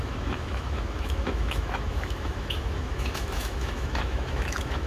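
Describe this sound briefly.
Crunchy biscuits being bitten and chewed close to the microphone: many small, crisp crackles, including a chocolate-coated wafer biscuit being snapped in two. A steady low hum runs underneath.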